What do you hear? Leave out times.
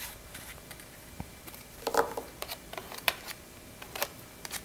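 Tarot cards being gathered up off a card stand by hand: scattered light clicks and taps of card stock against card and wood.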